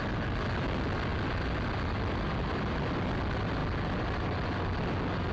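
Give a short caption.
BMW F800ST motorcycle's parallel-twin engine running at road speed under heavy wind rush on the low-mounted camera, loud and constant.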